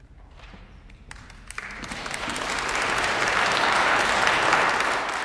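Audience applauding at the end of a choral piece: a few scattered claps about half a second in, swelling into full applause, which starts to fade near the end.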